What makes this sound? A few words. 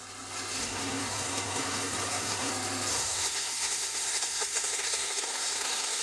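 bandsaw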